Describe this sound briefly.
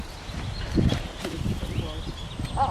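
Horse getting up from a roll in arena sand.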